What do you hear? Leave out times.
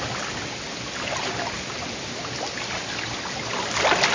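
Small lake waves splashing and lapping against shoreline rocks, in uneven bursts over a steady wash.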